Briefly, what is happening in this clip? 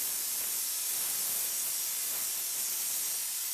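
Hypertherm Powermax 85 plasma cutter's arc cutting a bevel on a turning pipe: a loud, steady hiss.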